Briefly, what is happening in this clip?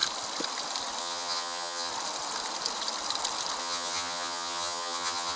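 A small cascade of water splashing steadily down a rock face, with many little drips and splashes.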